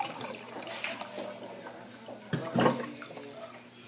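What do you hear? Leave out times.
Water pouring from the push tap of a countertop water dispenser into a glass mug.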